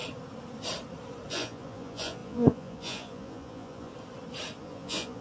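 Steady hum of a disturbed wild honeybee colony streaming out of its tree hollow as it is smoked out, with bees crawling close to the microphone. Short hissing noises recur every half second to a second, and a brief louder buzz sweeps past about two and a half seconds in.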